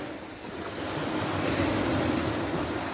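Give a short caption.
Small surf breaking on a sandy beach.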